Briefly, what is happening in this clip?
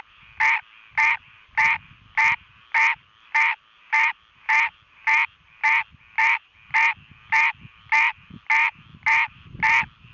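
A male American green tree frog giving its mating call.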